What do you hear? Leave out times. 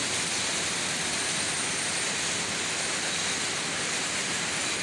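Jute mill processing machines running together: a loud, steady, unbroken mechanical din as raw jute is fed through the rollers.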